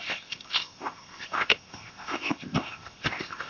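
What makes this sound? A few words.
footsteps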